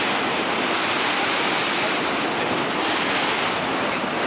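Chicago 'L' elevated train running over the steel Lake Street Bridge, a steady, unbroken noise.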